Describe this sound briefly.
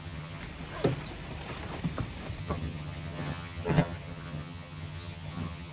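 Tent fabric rustling and frame poles knocking as a Polaris Aries Alpha living-shell tent's skin is pulled over its poles.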